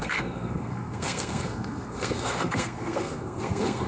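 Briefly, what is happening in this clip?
Rummaging by hand through a cardboard box of baseball caps: soft rustling and scraping of fabric and cardboard, with a few scattered light knocks.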